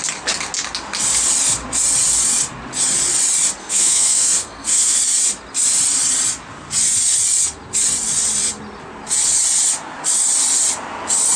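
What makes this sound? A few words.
spray can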